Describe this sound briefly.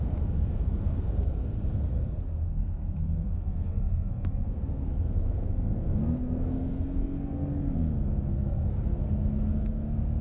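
Mercedes-AMG S65's twin-turbo M275 V12, heard from inside the cabin under hard acceleration.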